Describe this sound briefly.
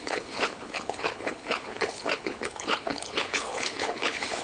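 A man chewing a mouthful of shawarma wrap close to the microphone: a continuous run of quick, irregular mouth clicks and smacks.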